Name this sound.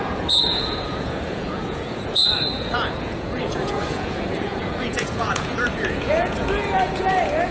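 crowd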